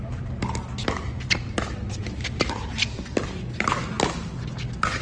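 Pickleball paddles striking a hard plastic ball in a fast doubles rally: a string of sharp pocks at uneven intervals, about ten in all, some louder than others.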